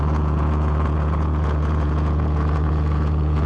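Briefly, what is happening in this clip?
Propane-fuelled pulsejet engine on a go-kart running continuously with a loud, steady low-pitched drone, its pitch shifting slightly a couple of times.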